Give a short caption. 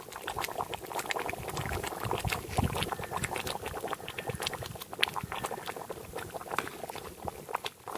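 Goat head gravy bubbling at a rolling boil in a large two-handled metal pan, a steady crackle of popping bubbles. A ladle stirs it.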